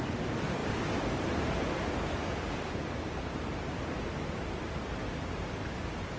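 Sea surf breaking on a sandy beach: a steady, continuous rushing wash of waves.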